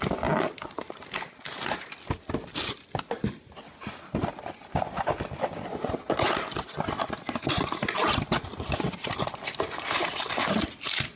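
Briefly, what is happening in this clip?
A trading-card blaster box being unwrapped and torn open by hand, with its foil card packs taken out and handled: crinkling and tearing with many sharp crackles.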